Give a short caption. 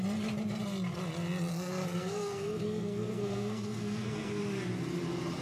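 Several stock-car engines racing on a dirt track, their pitch rising and falling again and again as the cars accelerate and lift off.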